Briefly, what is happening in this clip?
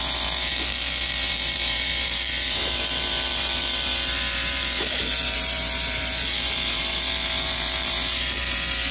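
Cordless electric pet clipper running with a steady hum as it trims the fur on a toy poodle puppy's foot.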